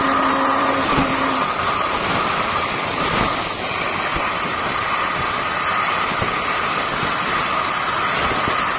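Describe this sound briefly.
Hypertherm Powermax85 plasma torch with FineCut consumables at 45 amps cutting 10-gauge steel plate: a steady hiss from the plasma arc and its air jet, with a few brief crackles.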